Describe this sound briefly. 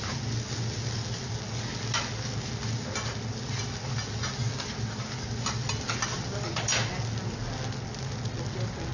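Food sizzling on a teppanyaki griddle, with sharp clicks and scrapes of the cooking tools scattered through it.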